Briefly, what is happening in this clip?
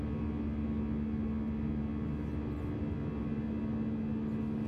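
Jet airliner's turbofan engines heard from inside the passenger cabin beside the wing: a steady, loud drone with two low, even hums over a constant rush of noise.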